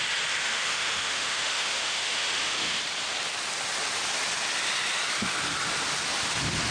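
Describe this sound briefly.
Heavy rain falling steadily.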